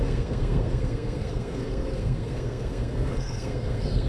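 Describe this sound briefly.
Steady low rumble of road and wind noise from a vehicle moving along a street, picked up by a low-mounted camera.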